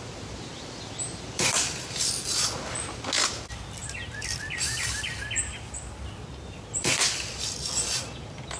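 Two sharp BB gun shots, about five and a half seconds apart, with a few fainter clicks between them.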